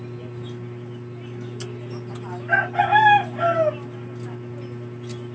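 A rooster crows once, a pitched call a little over a second long just past the middle that falls at its end, over a steady low hum. A few faint clicks.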